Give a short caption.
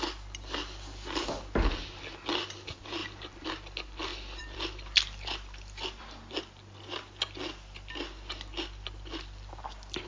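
A person crunching and chewing raw vegetables close to the microphone, carrot sticks and crisp romaine lettuce, with many sharp, irregular bites and chews throughout. A steady low hum lies underneath.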